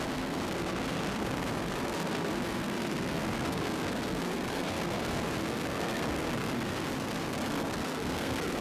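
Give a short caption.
Loud, steady rush of wind and road noise over a motorcycle's engine droning at highway cruising speed, heard from the moving bike.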